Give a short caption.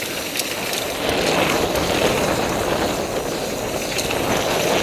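NS Bikes Soda mountain bike descending a dirt trail at speed: knobby tyres rolling over dirt and leaves, with wind rushing over the microphone.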